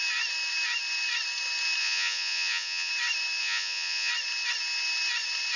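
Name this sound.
table saw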